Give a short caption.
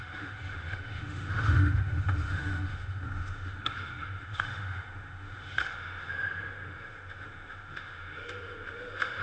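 Ice rink ambience during hockey play: skate blades scraping the ice and sticks and puck clacking now and then, over the arena's steady hum.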